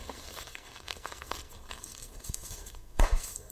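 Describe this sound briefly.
Dyed Chalklate gym chalk blocks crushed and squeezed by hand.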